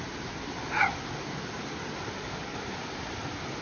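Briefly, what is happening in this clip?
Mountain stream rushing over rocks and small cascades, a steady full water noise.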